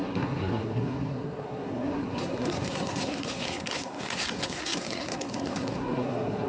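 Paper being handled, crinkling in a run of quick, sharp crackles from about two to six seconds in, over a steady hiss of wind.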